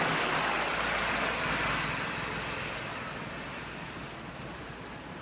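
Road traffic noise: a rushing sound that is loudest at first and slowly fades away.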